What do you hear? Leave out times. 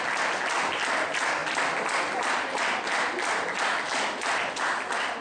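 Audience applauding.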